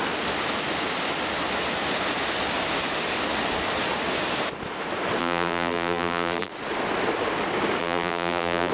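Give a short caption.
Creek water rushing steadily over rocks and small cascades.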